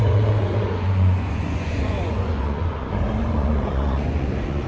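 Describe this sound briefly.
Several cars driving slowly past in a procession, their engines running steadily at low revs, with indistinct voices of onlookers.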